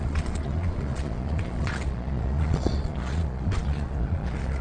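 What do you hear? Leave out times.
Steady low outdoor rumble with many small clicks and scuffs scattered through it.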